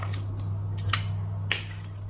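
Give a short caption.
Ratchet screwdriver undoing small screws inside an opened hard disk drive.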